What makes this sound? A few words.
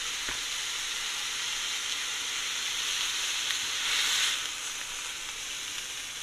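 sizzling steak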